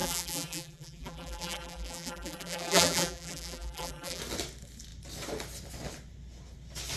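A brown paper mailer being torn open and rustled by hand, with crinkling as the wrapped item inside is pulled out; the loudest rip comes about three seconds in.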